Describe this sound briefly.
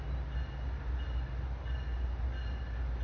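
Diesel freight train approaching and passing.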